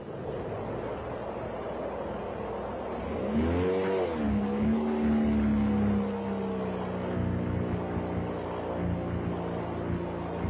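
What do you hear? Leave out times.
Boat engine running hard under way.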